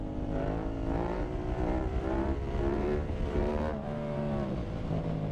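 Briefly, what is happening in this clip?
Yamaha FZ-09's inline three-cylinder engine heard from the rider's seat.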